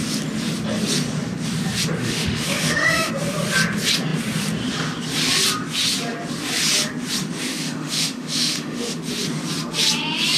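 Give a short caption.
Paintbrush strokes applying semi-gloss paint to a wooden door jamb: faint, repeated short swishes of the bristles on the trim, coming in quick runs.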